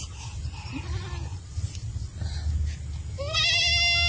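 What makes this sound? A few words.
livestock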